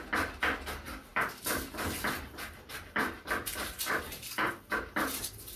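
Knife slicing vegetables on a wooden cutting board, about three rasping strokes a second, which thin out near the end.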